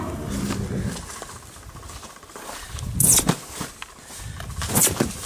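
Young stallion moving loose over grass, with a pitched sound near the start and two short, loud noisy bursts about three and five seconds in.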